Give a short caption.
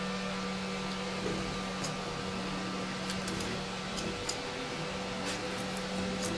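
Steady fan hum, a low drone with a few fainter higher tones, under faint clicks and rustles of wires being handled now and then.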